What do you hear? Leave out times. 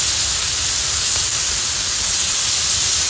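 Food frying in a hot pan: a steady sizzle with scattered small pops and crackles.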